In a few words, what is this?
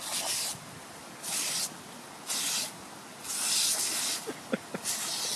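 sprinkler spray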